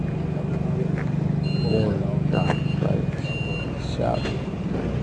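A motor vehicle engine idling steadily, with a few short high beeps repeating about once a second midway through.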